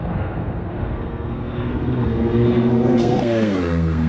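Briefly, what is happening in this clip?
World Superbike racing motorcycles passing close at full speed, each engine note dropping steeply in pitch as it goes by.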